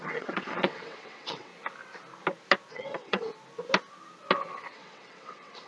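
White plastic spoon clicking and scraping against the sides and bottom of a clear plastic container while swirling thick cold-process soap batter: light, irregular clicks, about a dozen, with faint scraping between them.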